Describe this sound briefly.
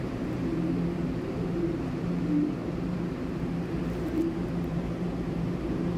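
TEMU1000 Taroko Express tilting electric train at an underground platform, its equipment giving a steady low hum.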